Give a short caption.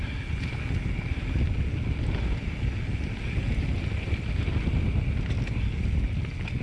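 Mountain bike ridden over a rough forest singletrack.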